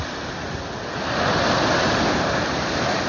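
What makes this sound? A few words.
ocean surf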